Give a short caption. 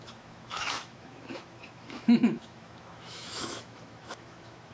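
Close-miked eating sounds: crunchy bites into crispy deep-fried pork skin (crispy pata) and chewing, in scattered bursts.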